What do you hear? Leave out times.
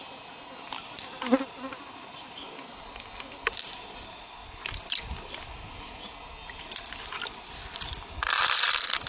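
Sharp, isolated wet clicks and squelches as fingers pick beads out of an opened freshwater mussel's flesh and the beads click together in the palm.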